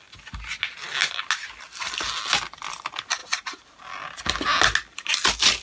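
Plastic blister pack being pulled and peeled open from its cardboard backing: crinkling plastic and tearing card in irregular crackles and snaps, loudest about four and a half seconds in.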